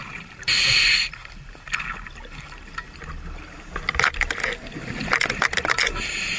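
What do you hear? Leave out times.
Scuba regulator breathing underwater.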